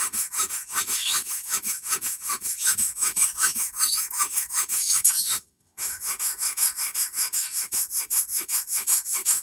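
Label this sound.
file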